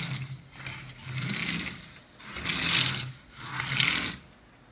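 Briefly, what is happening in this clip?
Engine-revving noises for a hand-pushed toy car.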